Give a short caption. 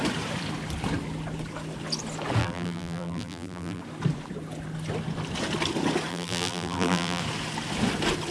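Wind on the microphone aboard a small fishing boat on open water, over a steady low hum.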